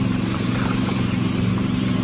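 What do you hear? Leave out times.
A steady low mechanical hum, like a motor running continuously, over an even wash of water noise from a crowd of koi churning the pond surface.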